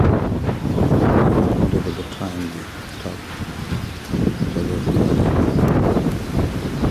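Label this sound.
wind noise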